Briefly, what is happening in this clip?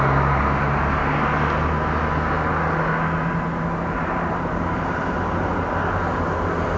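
Steady hiss of road traffic from the street below.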